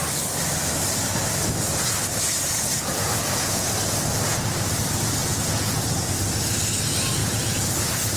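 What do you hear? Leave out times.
Water hissing from a hose wand as it rinses a foam-covered car, the spray coming and going in stretches, over a steady low machine hum.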